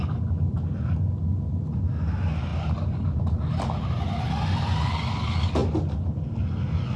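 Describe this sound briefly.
Electric drive motors of a red Sharper Image Thunder Tumbler remote-control car whining as it drives over carpet, the pitch rising and falling with its speed, over a steady low hum.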